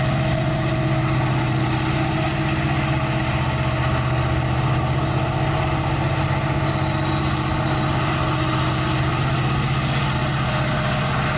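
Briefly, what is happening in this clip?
Diesel-electric freight locomotive engine working hard under heavy load, hauling a loaded iron-ore train up a grade: a loud, steady, deep drone.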